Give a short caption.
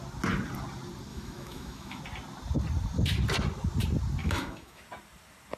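Basketball bouncing on a concrete court: scattered single thuds at irregular spacing, with voices talking in between.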